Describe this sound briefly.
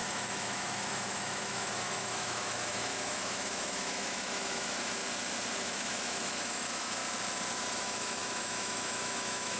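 Detroit Diesel 6V-92 turbocharged two-stroke V6 diesel engine of a 300 kW standby generator set, running steadily.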